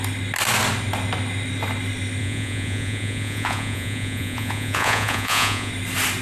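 Clear plastic audio cassette cases clicking and clacking as they are handled and set down among other cassettes: a sharp clack about half a second in, and a cluster of clacks around four and a half seconds in, the loudest of them near the end. A steady low hum runs underneath.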